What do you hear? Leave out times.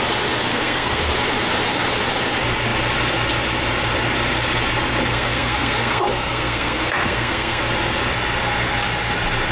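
Tteokbokki cooking on a flat iron griddle, sizzling with a steady hiss, broken by a few sharp clicks.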